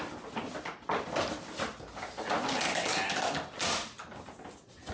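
Plastic packaging and wrappers rustling and crinkling as they are handled, with a sharp snap or knock about four seconds in.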